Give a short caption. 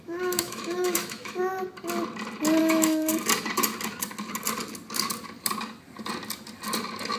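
Wooden abacus beads on a toddler's activity cube clacking as they are slid along their wires, in quick irregular runs of clicks, while a toddler sings short repeated syllables.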